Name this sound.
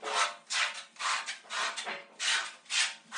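scraper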